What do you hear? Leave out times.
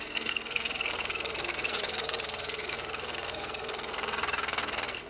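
Scroll saw running steadily, its fine blade cutting curved jigsaw-puzzle pieces out of a thin wooden panel.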